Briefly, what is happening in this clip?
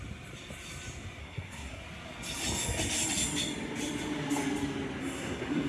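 Sydney Trains Tangara electric suburban train pulling in alongside the platform.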